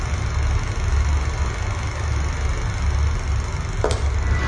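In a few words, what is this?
drone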